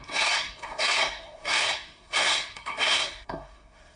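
A green-wood bowl being turned on a spring pole lathe: five rhythmic rasping cuts of the turning tool into the wood, one on each downstroke of the treadle as the bowl spins toward the turner, about one and a half a second. A single sharp wooden knock follows near the end.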